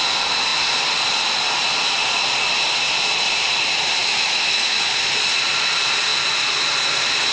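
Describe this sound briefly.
Twin Pratt & Whitney F119 turbofans of an F-22 Raptor running at ground idle while taxiing, a steady jet whine with high-pitched turbine tones.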